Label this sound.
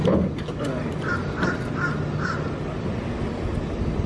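moped loading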